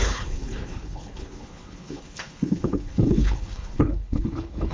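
Handling noise on the camera's microphone: scattered bumps and rubbing over a low rumble, loudest at the start and again around three and four seconds in.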